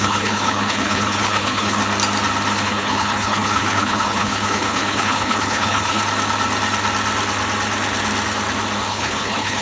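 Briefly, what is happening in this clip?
Motor-driven meat grinder running with a steady low hum while it grinds hard candy balls.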